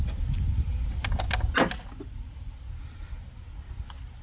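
A few light clicks, then one sharp snap a little under two seconds in, over a low rumble that fades after the snap.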